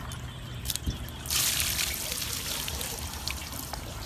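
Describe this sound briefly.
Water poured from a bucket splashing and trickling over a large catfish lying on a wooden deck.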